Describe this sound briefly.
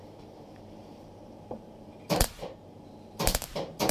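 MIG welder filling holes in a steel panel with short welds.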